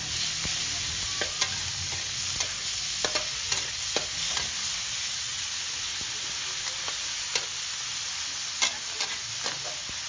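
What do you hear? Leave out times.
A metal ladle clinks and scrapes against a steel wok while chopped garlic fries quietly in a little oil.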